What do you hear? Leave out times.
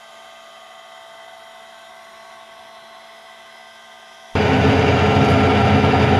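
Kearney & Trecker rotary head milling machine running and taking a very light cut on the outside of a driveshaft yoke turned on a rotary axis, a dense, high machine noise.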